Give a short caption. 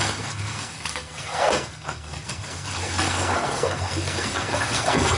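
A plastic bag of ice being handled: a few sharp knocks and rustles, with a steady low hum underneath.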